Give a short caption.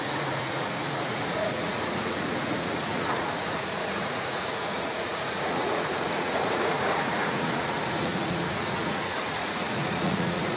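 Steady hiss of water spraying from a hose nozzle while a car is washed, with faint voices in the background.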